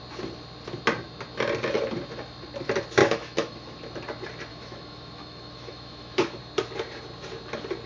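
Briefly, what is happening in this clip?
Plastic milk jug being handled and shifted inside a plastic tub.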